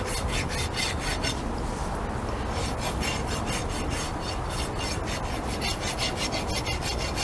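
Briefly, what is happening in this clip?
Steel hoof rasp drawn in repeated strokes across a horse's hoof wall. The strokes file away split, crumbly edges of a brittle hoof. They come in runs.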